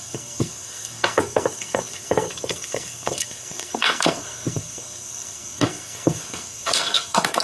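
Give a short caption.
Irregular light clicks and taps of hand tools and metal parts against a Briggs & Stratton engine's sump cover as the oil pump cover plate is worked loose and lifted off.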